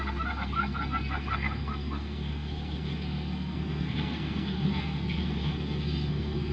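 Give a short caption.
Outdoor wildlife ambience: birds give scattered short high chirps over a fast, rattling pulsed animal call and a steady low rumble.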